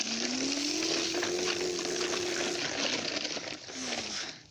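A person voicing an engine noise with their mouth: a rough, hissing growl with a hummed note that rises over the first second or so, holds for about two seconds, then breaks off, followed by a short falling note near the end.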